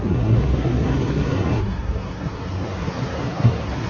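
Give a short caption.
Wind buffeting the microphone over the sea, with a wash of waves.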